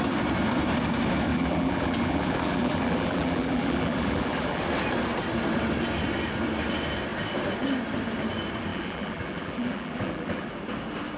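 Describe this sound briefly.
Short Intercity train hauled by a MÁV class 431 (V43) electric locomotive pulling out of the station, coach wheels rumbling and clicking over rail joints and points.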